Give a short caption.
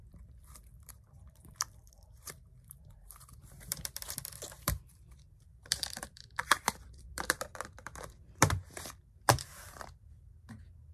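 Thick white slime squished and stretched by hand.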